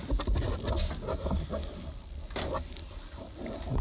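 Scattered light clicks and knocks, mostly in the first second and once more around two and a half seconds in, from the spark plug extractor and socket being handled while the broken plug is worked out of the cylinder head.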